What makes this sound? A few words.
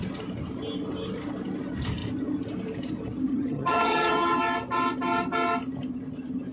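vehicle horn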